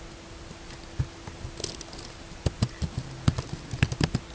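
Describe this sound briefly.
Typing on a computer keyboard in two bursts of quick keystrokes.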